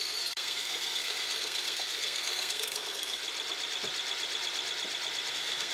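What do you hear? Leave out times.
A drill bit turning in a machine spindle cuts through an aluminum part, drilling a 5/16-inch tap-drill hole all the way through: a steady grinding cut with a high whine.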